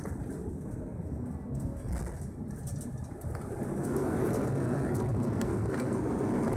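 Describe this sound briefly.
Bombardier Q400's Pratt & Whitney PW150A turboprops and propellers heard from the cabin during the landing roll.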